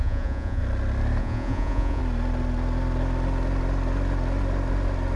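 Motorcycle engine running under way, its pitch rising about a second in as it picks up, then holding steady.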